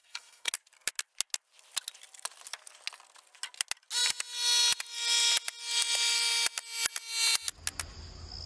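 Irregular small clicks and rattles, then a power tool's motor whine in several short rising surges for about three and a half seconds while battens are fastened to board siding. After that, a steady high insect trill with a low hum.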